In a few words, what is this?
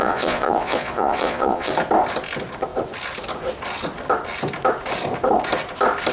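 ratchet wrench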